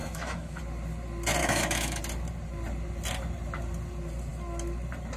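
JCB 3DX backhoe loader digging with its rear backhoe bucket, its diesel engine running steadily. A short, loud rush of noise comes about one and a half seconds in, with a few clicks and knocks after it.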